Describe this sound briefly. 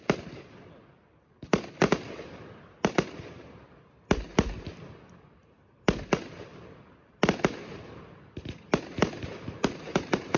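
Aerial fireworks firing.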